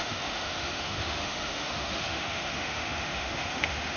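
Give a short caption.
Steady rushing of a mountain stream and small waterfall.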